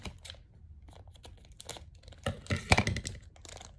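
Pokémon trading card pack wrapper being torn and crinkled open by hand. Light crackles come first, then a louder burst of crinkling and tearing from about two and a half seconds in.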